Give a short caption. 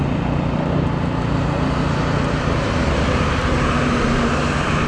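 A snow blower's petrol engine running under load as it throws heavy wet snow and slush.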